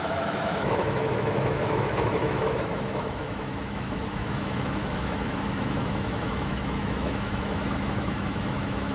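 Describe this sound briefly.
Belt-driven wood lathe running steadily, its overhead belts and pulleys humming, while a handwheel-fed cutter bores out the hollow of a wooden mortar blank.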